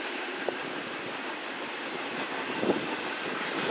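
Double-stack intermodal freight cars rolling past at steady speed: a continuous rumble of steel wheels on rail, with a few short clanks, the loudest about three seconds in.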